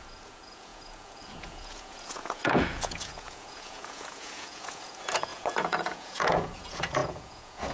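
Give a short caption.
Lumber being handled with scattered knocks and clatter of boards.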